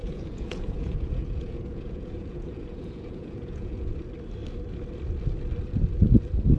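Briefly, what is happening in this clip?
Wind buffeting the microphone of a chest-mounted action camera on a moving road bike, over a steady low road rumble.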